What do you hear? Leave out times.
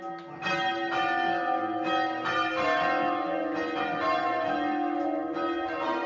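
A ring of eight church bells, tenor 22 cwt in E-flat, being rung in full-circle change ringing and heard from the ringing chamber below.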